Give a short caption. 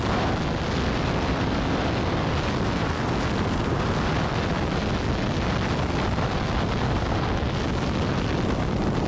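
Heavy wind noise buffeting the microphone, a loud steady rush, with a motorcycle engine running underneath it, typical of riding at speed on a Kawasaki Ninja ZX-10R.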